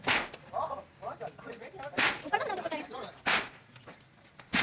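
Four sharp, whip-like cracks come about every second and a half. They are most likely the steel frame of a lattice concrete hoist knocking as men heave and lever it along with a pipe. Men's voices are heard faintly between the cracks.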